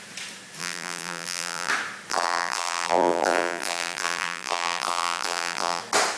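A person clapping their hands in a steady rhythm of about two to three claps a second, starting about two seconds in.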